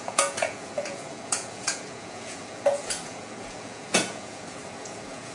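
Metal saucepan and ladle clinking against each other and the serving dish as sauce is spooned over food: a string of light metallic taps, several with a short ring, the two loudest about two and a half and four seconds in.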